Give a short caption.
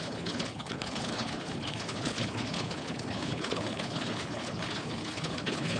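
Heavy downpour beating steadily on a window pane, heard from indoors: a dense, rapid patter of drops that keeps an even level throughout.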